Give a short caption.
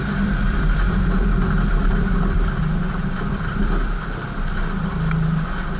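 Land Rover off-roader driving slowly along a muddy track, its engine running with a steady low rumble.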